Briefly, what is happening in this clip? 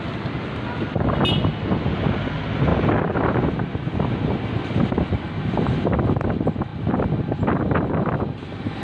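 Ride-along sound of a motorcycle moving through town traffic: steady engine and road noise that surges unevenly, with passing traffic around it.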